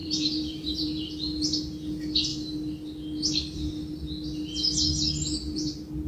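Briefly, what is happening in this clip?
Birds chirping and twittering in quick repeated runs, over the steady low hum of a ringing singing bowl that slowly fades.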